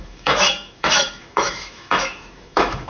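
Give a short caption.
Chef's knife finely chopping fresh rosemary on a wooden cutting board.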